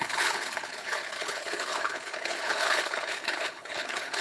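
Aluminium foil crinkling and crackling as it is folded and squeezed shut by hand to seal a foil cooking packet, with a somewhat louder crackle near the end.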